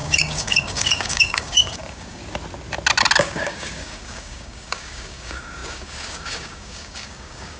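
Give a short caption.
Small metal parts being handled during motorcycle assembly. There is a quick run of light, ringing metallic taps.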